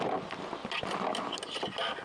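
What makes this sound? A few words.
snowmobile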